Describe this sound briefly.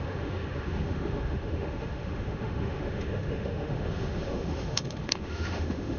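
Freight train cars rolling past, a steady rumble with the clickety-clack of wheels on the rails.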